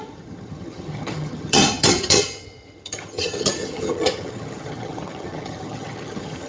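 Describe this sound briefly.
A stainless-steel lid clanks against the rim of a karahi in clusters of ringing metallic knocks as it is set on and lifted off.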